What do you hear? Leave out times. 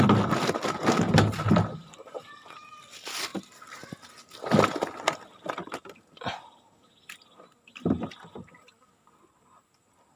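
Water splashing and sloshing as live snakehead fish are moved from a wet burlap sack into a plastic jerrycan of water, in two long bouts.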